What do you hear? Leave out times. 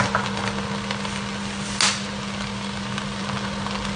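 Raw eggs being cracked one after another onto rice cooking in a pan.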